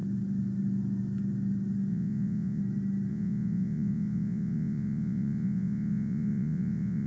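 A steady low hum carrying one even tone, with no change in level.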